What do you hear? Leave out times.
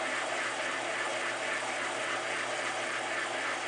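Horizontal disc sander running with a piece of Brazilian rosewood veneer held against its abrasive disc: a steady, loud sanding hiss over the motor's low hum.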